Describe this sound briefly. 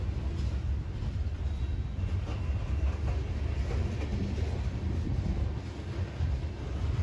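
Loaded coal train's steel wheels rolling over the rail as a string of open-top coal cars passes close by.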